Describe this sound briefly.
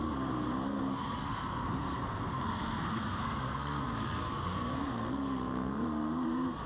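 Kawasaki KX450 single-cylinder four-stroke motocross engine, heard from the rider's helmet, revving up and down as the throttle is worked through the corners.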